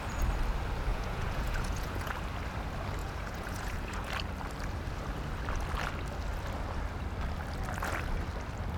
左岸八里碼頭, New Taipei City - Standing on the wave
Bali District, 左岸八里碼頭, 1 July